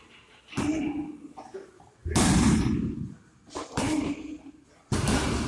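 Punches and a knee landing on Muay Thai pads and a belly pad: a series of about six sharp smacks, the loudest and heaviest about two seconds in, each dying away over about half a second.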